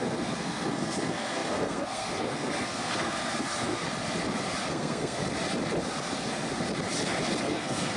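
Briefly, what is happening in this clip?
Boeing 777-200's jet engines idling steadily while the airliner holds on the runway before take-off: a constant whine and rush of noise.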